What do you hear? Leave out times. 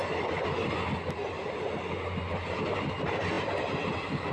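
Passenger train passing close by at speed, its wheels clattering rapidly over the rails, with a steady low hum underneath.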